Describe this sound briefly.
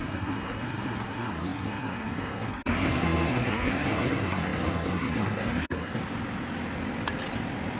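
Steady background hum, with pasta being tossed in a pot.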